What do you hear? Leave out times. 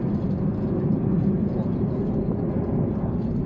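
Jet engines of an aerobatic formation team flying past.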